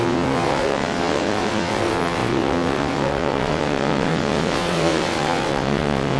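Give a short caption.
Touring car engines running hard at racing speed, with several engine notes shifting up and down in pitch.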